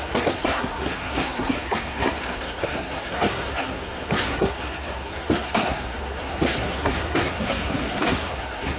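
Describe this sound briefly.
A moving train heard from on board: a steady low rumble with frequent irregular clicks and knocks of the wheels running over the rails.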